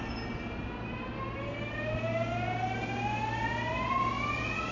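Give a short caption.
Electric commuter train at the station.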